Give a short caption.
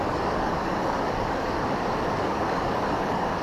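Creek water rushing steadily over a rocky riffle.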